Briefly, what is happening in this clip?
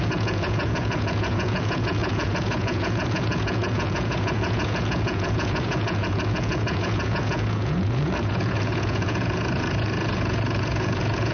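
Experimental sound-art soundtrack.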